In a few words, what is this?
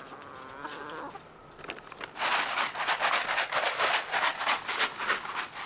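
chicken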